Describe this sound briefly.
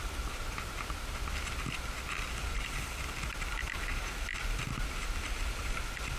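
Bicycle riding noise on a bike-mounted action camera: steady low wind and road rumble, with scattered clicks and rattles from the bike.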